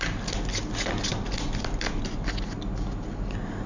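Tarot cards being shuffled and drawn by hand: a quick run of crisp card clicks and snaps that thins out after about two and a half seconds.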